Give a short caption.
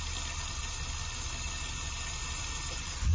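Steady hiss of water running through the flow rig's clear tubing and rotameter flowmeter, with a low rumble underneath.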